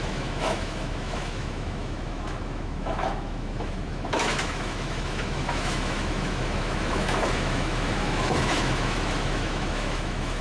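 Several sharp knocks and clacks, scattered and irregular, over a steady outdoor hiss; the loudest come a little under halfway and about three-quarters through.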